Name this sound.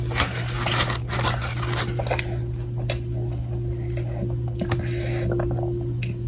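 food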